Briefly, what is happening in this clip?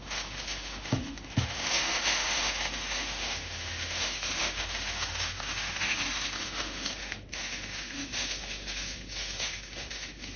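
Tissue paper crinkling and rustling in irregular bursts as a candle is wrapped in it by hand, with the crackle of kraft wrapping paper being handled.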